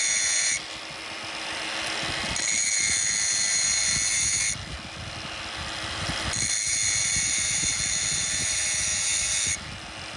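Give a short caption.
Drill Doctor 500X drill bit sharpener switching on and running, its wheel grinding the tip of a heat-damaged drill bit with a loud, hissing grind.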